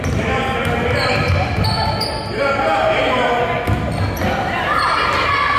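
A basketball being dribbled on a hardwood gym floor, under the overlapping voices and calls of players and spectators in a large gym hall.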